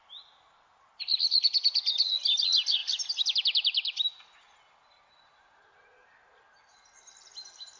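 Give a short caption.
Songbirds singing, with overlapping chirps, whistled phrases and rapid trills.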